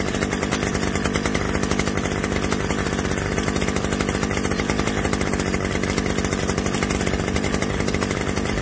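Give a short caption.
A Stihl brush cutter's small two-stroke engine idling steadily.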